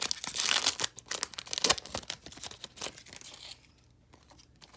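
Foil wrapper of a football trading-card pack being torn open and crinkled by hand: a dense crackling rustle that dies down a little over three and a half seconds in.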